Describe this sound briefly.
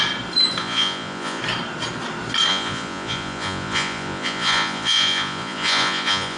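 Steel parts of a knock-down target stand and its hanging AR500 steel plates knocking and clinking together in irregular strikes, each with a short metallic ring. The strikes come at uneven intervals.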